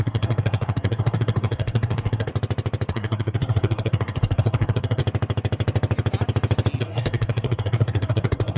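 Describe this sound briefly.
Small engine of a motorized outrigger boat running steadily at cruising speed.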